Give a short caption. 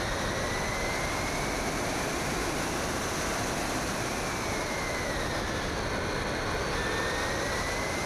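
Electric RC plane (Multiplex EasyStar) heard from on board in flight: the 2700 kV brushless motor and propeller whine, its pitch wavering slowly up and down, over heavy wind rush on the camera's microphone.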